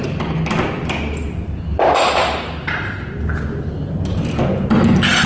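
Metal lock parts clicking and tapping as they are handled, then a cordless drill-driver spinning for about a second near the end, backing the screws out of a sliding patio door lock.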